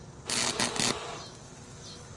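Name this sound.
MIG welder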